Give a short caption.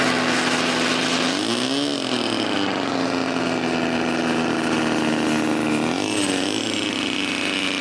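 Radio-controlled model jet flying overhead, its engine a steady droning whine. The pitch swells up and back down briefly several times.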